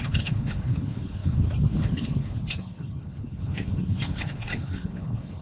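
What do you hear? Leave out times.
Scattered sharp metallic clicks from hand tools as a nut is tightened on a car's front lower control arm and ball joint.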